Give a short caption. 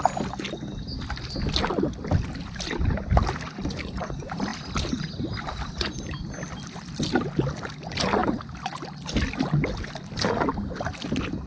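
Water splashing and lapping around a kayak, in irregular short splashes, over a steady low wind rumble on the microphone.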